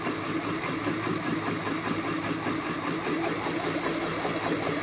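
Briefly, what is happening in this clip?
Electric blender running steadily on low speed, churning cooked plum pulp into juice, with an even motor hum.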